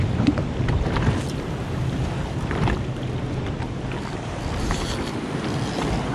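Wind buffeting the microphone over choppy sea water washing around a jet ski, with a few faint clicks.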